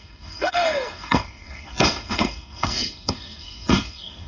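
Hands batting an empty plastic water bottle back and forth: about six sharp slaps at irregular intervals, the loudest about two seconds in and near the end.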